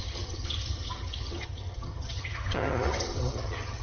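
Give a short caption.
Water running from a wall-mounted tap at an ablution (wudu) station and splashing over hands as they are washed.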